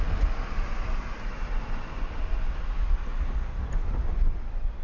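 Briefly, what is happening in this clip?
The last cars of a CSX double-stack intermodal freight train rolling away on the rails: a steady rumble of wheels on track.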